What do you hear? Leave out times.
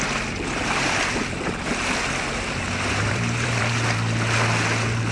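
Water rushing and splashing along a small boat's hull, with the boat's motor humming steadily.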